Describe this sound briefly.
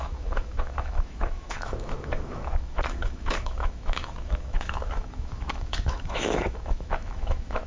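Close-miked chewing of a mouthful of chicken biryani rice eaten by hand.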